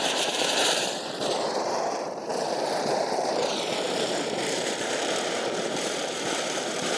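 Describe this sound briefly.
Ground spinner firecracker (chakri) spinning and spraying sparks.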